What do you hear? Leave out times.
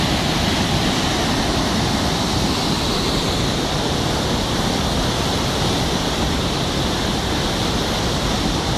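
Swollen, muddy floodwater rushing past in a steady torrent, a flash flood from a cloudburst.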